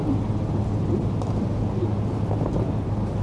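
Steady low outdoor rumble with a constant low hum, and a few faint short knocks about one and a half and two and a half seconds in.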